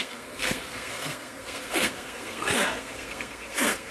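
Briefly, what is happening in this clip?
Honeybees from an opened hive buzzing steadily around a comb-covered frame, with several brief louder sweeps over the buzz.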